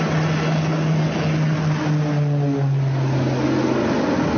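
Twin-engine propeller airplane droning loud and steady close overhead in a steep bank just after takeoff. Its engine note drops in pitch about halfway through.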